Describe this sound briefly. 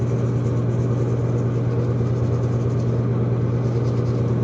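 Steady low hum of a small electric motor running.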